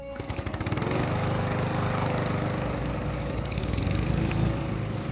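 Small petrol lawn mower engine being pull-started: it catches about half a second in with a quick run of firing pulses, then settles into steady running.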